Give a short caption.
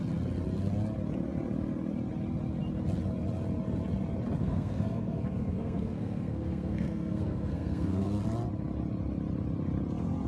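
Motorcycle engines running and revving, their pitch rising and falling.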